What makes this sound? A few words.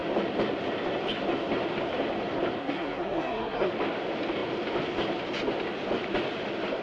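mechanical noise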